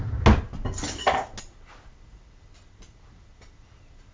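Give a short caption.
Dishes being done: plates and cutlery clattering and clinking against each other in irregular bursts, with quieter pauses between.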